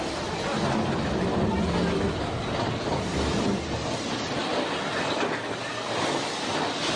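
Big Thunder Mountain mine-train roller coaster running along its track, heard from on board: a steady, dense rumble of the cars on the rails.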